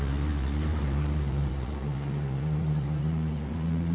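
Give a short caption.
Diesel locomotive engine running steadily as it hauls a passenger train past.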